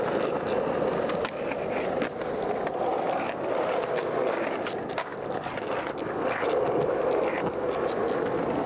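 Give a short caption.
Skateboard wheels rolling over smooth concrete, with sharp knocks of the board hitting the ground now and then.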